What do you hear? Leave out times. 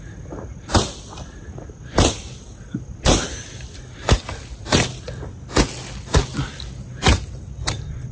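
A machete hacking through brush.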